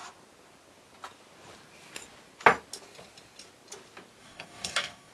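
Metal palette knife working oil paint on a palette: scattered light scrapes and clicks, with a sharp click about two and a half seconds in and a quick pair of clicks near the end.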